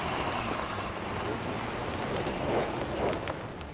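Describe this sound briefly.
A vehicle rolling close by on an icy, snow-covered road: tyre noise over a low engine rumble.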